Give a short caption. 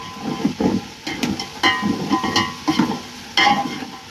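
Metal ladle scraping and stirring in a steel pot of meat frying over a wood fire.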